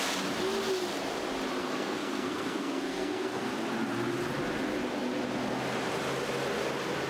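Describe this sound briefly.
Outboard engines of center-console boats running at speed through rough inlet water, with the hiss of spray and waves. The engine note rises and falls as the boats work through the chop.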